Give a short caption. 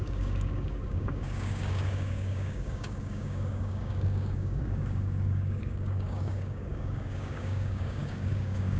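A sailing yacht's engine running steadily under motor, a low even hum, with water rushing past the hull and wind on the microphone.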